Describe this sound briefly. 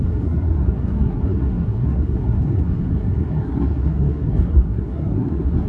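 Jet airliner at takeoff power during its takeoff roll, heard from inside the cabin: a loud, steady engine and runway rumble.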